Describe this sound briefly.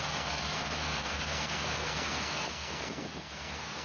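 Loud, steady rush of water from a large trailer-mounted fire monitor (jet gun) rated for over 8,000 gallons per minute.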